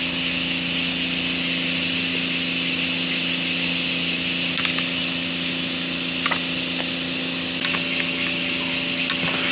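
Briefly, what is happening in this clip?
Outdoor background.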